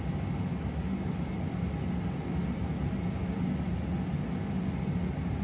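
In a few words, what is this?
machine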